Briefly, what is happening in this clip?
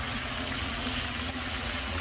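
Pork pieces frying with garlic and hot peppers in a pot of hot oil: a steady sizzle.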